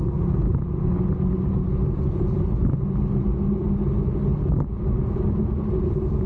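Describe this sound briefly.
Wind rushing over the microphone together with the hum of the NANROBOT Lightning 3.0 electric scooter's dual motors.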